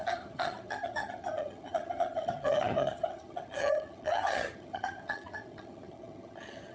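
Two women laughing together in quick runs of short 'ha' pulses, with louder bursts about two and a half and four and a half seconds in, then dying down toward the end.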